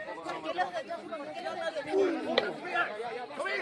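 Overlapping voices of several people talking and calling out at once, with a single sharp knock a little past halfway.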